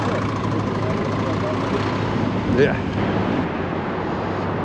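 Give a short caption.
Steady noise of heavy road traffic, with cars passing on a busy road.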